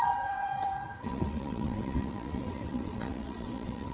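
Railway station public-address chime: three steady notes stepping down in pitch, the last held for about a second. It is followed by a steady station din with a low rumble.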